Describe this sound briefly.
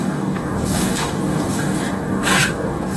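Close-up eating sounds: a woman biting and chewing a piece of banana bread, with scattered short mouth clicks over a low steady hum.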